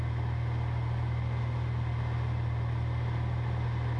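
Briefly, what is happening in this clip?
Single-engine light aircraft's piston engine and propeller running steadily, a constant low hum heard from inside the cockpit.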